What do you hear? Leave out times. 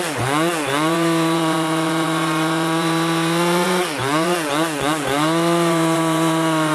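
Petrol chainsaw cutting into the trunk of a large rain tree.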